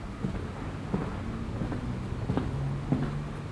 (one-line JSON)
{"title": "velbert, langenberg, donnerstrasse, gang durch altstadt", "description": "gang durch die altstadt von langenberg, mittags, kofsteinpflaster, enge gassen\nstarker an- und abstieg\nsoundmap nrw: social ambiences/ listen to the people - in & outdoor nearfield recordings", "latitude": "51.35", "longitude": "7.12", "altitude": "118", "timezone": "GMT+1"}